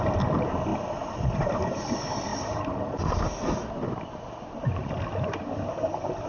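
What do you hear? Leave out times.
Muffled underwater sound through a camera housing: scuba divers' exhaled bubbles gurgling over a steady hum.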